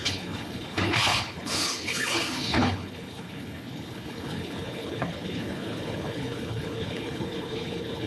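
Cookware being handled on a gas stove: a frying pan and its glass lid rattle and scrape, with a sharp clank about two and a half seconds in. Then a steady low hum.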